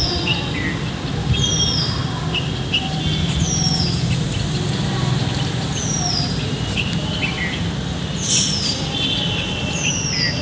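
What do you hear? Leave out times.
A bird calling over and over.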